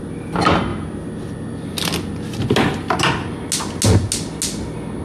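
Gas range's spark igniter ticking four times in quick succession, about three clicks a second, as the burner knob is held at LITE to light the burner. Before it come a loud thump about a second in and a few softer knocks of handling at the stove.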